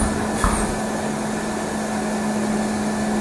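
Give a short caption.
Trolleybus running, heard from inside the passenger cabin.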